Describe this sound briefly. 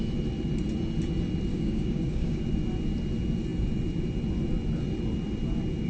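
Cabin noise inside a Boeing 737-800 rolling on the ground after landing: a steady low rumble of the CFM56 engines, airflow and wheels on the wet pavement, with a thin steady whine above it.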